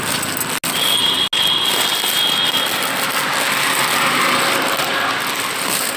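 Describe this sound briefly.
Road traffic.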